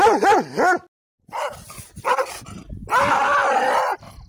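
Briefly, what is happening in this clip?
Dogs barking and howling: a run of short barks.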